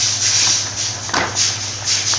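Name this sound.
paper bag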